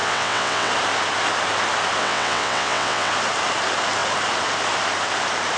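Heavy downpour falling steadily, an even, unbroken wash of rain noise.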